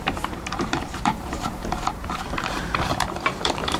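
Irregular small clicks and taps of a small screwdriver and fingers working at the plastic housing of a vintage toy robot arm being taken apart.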